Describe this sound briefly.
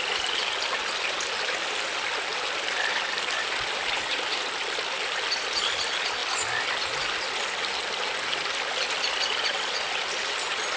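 Steady rushing of running water, as from a stream.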